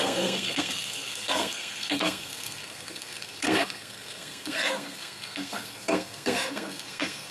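Sliced onions sizzling in oil in a nonstick frying pan while they are sautéed soft, stirred with a metal spatula that scrapes and knocks against the pan in irregular strokes.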